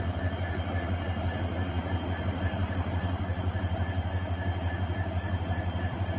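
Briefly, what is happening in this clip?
Indian Railways passenger express pulling out of the station, its coaches rolling past with a steady, loud low rumble.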